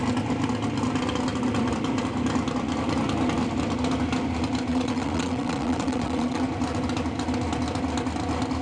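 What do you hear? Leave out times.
Ford NASCAR V6 of a Pro Stock drag car idling steadily.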